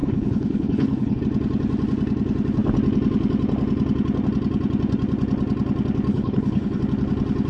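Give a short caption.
A small boat's engine running steadily while under way.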